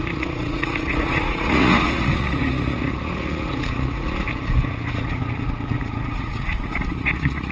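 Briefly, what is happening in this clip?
Dirt bike engine running under load on a steep trail climb, its note rising and falling with the throttle, with scattered short knocks and clatter from the bike over the rough ground.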